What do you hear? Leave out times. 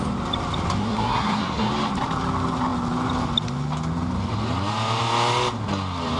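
2005 Pontiac Grand Prix's engine running hard, heard from inside its cabin, its pitch rising and falling with the throttle as it laps the track.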